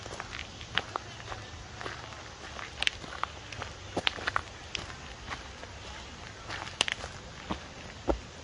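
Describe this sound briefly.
Footsteps on a dirt woodland path strewn with leaves and twigs: an irregular run of soft crunches and clicks.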